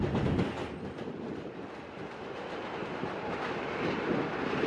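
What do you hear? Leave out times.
Rattling and clacking of R160 subway cars running past close by along an elevated platform, their wheels beating over rail joints.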